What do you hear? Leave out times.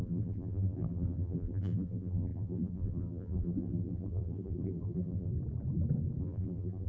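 Steady, low rumble of flowing stream water heard through an underwater camera's housing.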